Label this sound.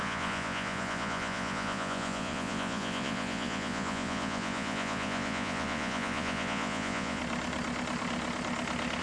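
tractor engine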